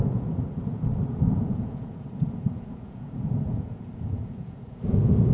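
Thunder rumbling low and uneven over a faint hiss of rain, easing off in the middle and swelling again near the end.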